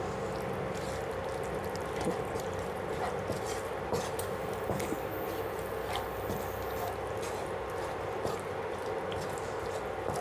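A wooden spatula stirs vegetables through a wet masala in a non-stick kadai over a steady, gentle sizzle. The spatula knocks lightly against the pan a few times.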